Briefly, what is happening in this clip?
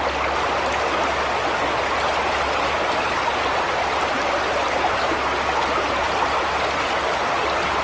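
Small woodland brook flowing over stones and a shallow riffle: a steady, even rush of running water with no changes.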